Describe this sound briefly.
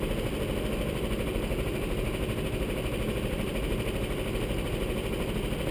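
Rental go-kart engine running steadily, heard from the driver's seat, with no revving or speech.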